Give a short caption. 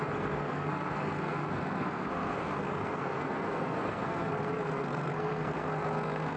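Diesel farm tractor engine running steadily while it works a mounted reversible plough.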